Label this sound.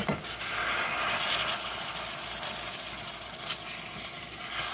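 frying pan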